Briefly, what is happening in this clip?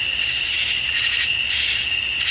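Night chorus of calling insects: a steady, high-pitched trill throughout.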